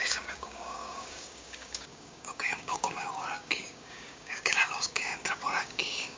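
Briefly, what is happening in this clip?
A man whispering in short breathy phrases with pauses, his voice kept down to an unvoiced hush.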